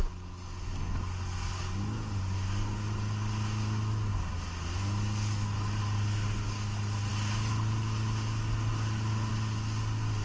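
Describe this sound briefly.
Fishing boat's engine running under way, its pitch stepping up and down a few times as the throttle changes, over a steady rush of wind and water against the hull.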